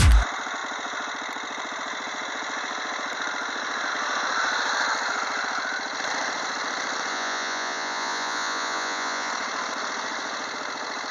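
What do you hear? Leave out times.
Quad bikes (ATVs) running as they ride past one after another on a dirt track.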